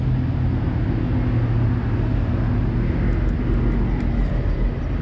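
Steady motor-vehicle noise from the nearby road: a constant low engine hum that holds the same pitch throughout.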